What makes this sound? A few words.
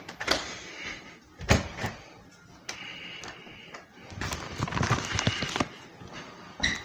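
door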